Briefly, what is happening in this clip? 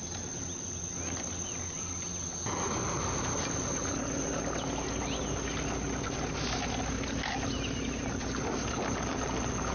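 Insects droning as one steady high-pitched tone, with a few scattered clicks and knocks.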